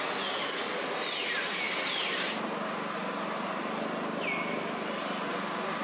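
Outdoor forest ambience: a steady hiss with a few short, high-pitched calls that fall in pitch, three or four in all, the middle ones with a burst of hiss.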